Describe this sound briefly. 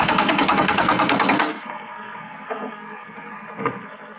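A steady mechanical running noise, like an engine or motor-driven machine, with a fast even beat.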